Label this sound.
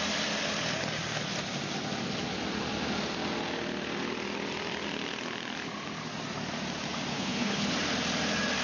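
go-kart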